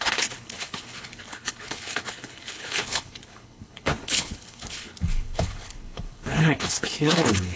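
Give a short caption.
Card packaging being handled: wrappers and cardboard crinkling and tearing in an irregular run of crackles as hobby boxes and card packs are opened, with a few heavier knocks.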